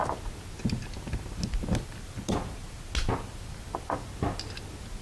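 9mm cartridges, a mix of brass and steel cases, being pressed one at a time into the H&K VP70Z's double-stack, double-feed magazine by hand. Each round snaps into the feed lips with a small metallic click, giving a string of irregular clicks; the loudest two come about two and a half and three seconds in.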